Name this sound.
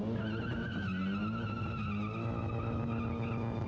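car burnout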